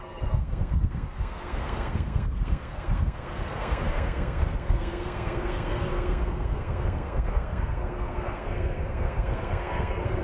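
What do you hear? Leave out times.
Strong wind buffeting the microphone in gusts over the steady running of a Boeing 767-300F freighter's turbofan engines as it taxis.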